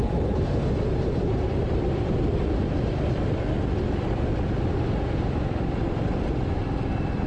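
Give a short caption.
Royal Enfield Meteor 350's 349 cc single-cylinder engine and exhaust running steadily while the motorcycle cruises.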